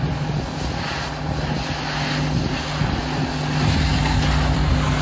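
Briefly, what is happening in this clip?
Hiss of a fire hose spraying water onto a burning car, with steam hissing off the hot bodywork, over the steady running of a fire engine's engine and pump.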